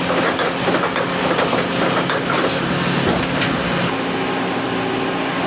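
Mitsui Seiki HU63A horizontal machining center running under power: a steady mechanical hum with a dense clatter of clicks and knocks that thins out about three and a half seconds in, leaving a steadier running noise.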